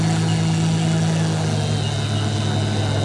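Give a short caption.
Radio-controlled Kingfisher amphibian model's motor and propeller running steadily as it taxis on the water.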